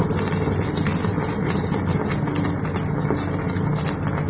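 Tomato and cashew masala frying gently in a steel pan, a soft steady sizzle and bubbling with small pops.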